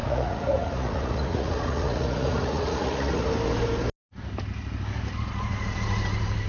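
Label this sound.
rumble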